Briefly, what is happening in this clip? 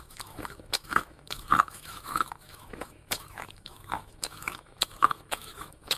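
A person biting off and chewing pieces of broken clay pottery shards: a continuous run of sharp, crackling crunches.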